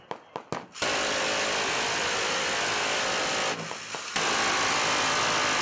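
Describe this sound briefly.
M134 Minigun, an electrically driven six-barrel 7.62mm NATO Gatling gun, firing long bursts at a rate so high that the shots merge into one unbroken buzz.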